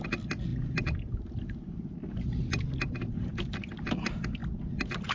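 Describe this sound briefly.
Steady low rumble of wind and sea water around a small outrigger boat, with scattered sharp clicks in small clusters from a fishing reel and rod being worked in fast vertical jigging.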